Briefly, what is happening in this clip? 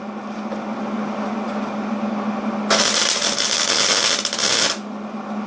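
Arc welder laying tack welds to fix a steel blade face plate onto a cast iron anvil.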